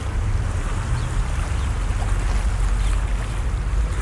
Athen, Palaio Faliro, Leof. Posidonos - beach, waves
waves lapping at the beach
(Sony PCM D50, DPA4060)
Paleo Faliro, Greece, 6 April 2016